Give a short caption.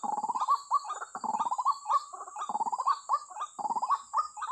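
White-breasted waterhen (ruak-ruak) calls, a harsh call repeated over and over in a steady, unbroken rhythm, with a steady high insect-like whine behind.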